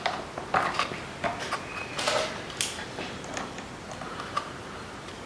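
Rubber fuel hoses being worked onto a new plastic inline fuel filter by hand, then pliers gripping a wire spring hose clip: a string of small clicks, taps and rubs, thinning out over the last second.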